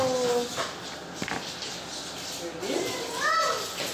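A young child's short high vocal sounds: a falling call at the start and a rising one about three seconds in, with a single light knock in between.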